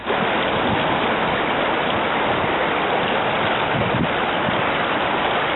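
Steady outdoor rushing noise, even and unbroken, that briefly drops out just after the start. There is a soft low knock about four seconds in.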